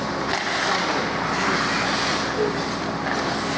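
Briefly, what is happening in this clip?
Ice hockey skate blades scraping and carving on the ice, with hockey sticks clacking on the ice and puck.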